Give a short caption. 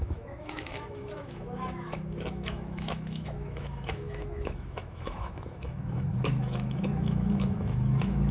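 Close-up chewing and biting of crispy fried okoy (shrimp-and-carrot fritters), with sharp crunches scattered throughout.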